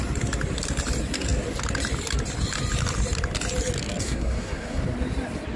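Aerosol spray-paint can hissing as a tag is sprayed onto a wall, with scattered short clicks and knocks throughout; the hiss fades near the end and the sound cuts off abruptly.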